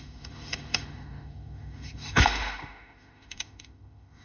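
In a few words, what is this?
revolver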